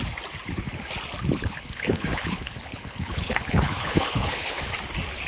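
Wind buffeting the microphone in uneven gusts, with choppy bay water lapping and splashing against a kayak hull as it moves through rough water.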